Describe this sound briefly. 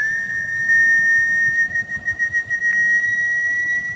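Snakehead-fish lure whistling: four long, high whistled notes over a faint steady trickle of water. The first note warbles. The third and fourth notes end with a quick downward slide.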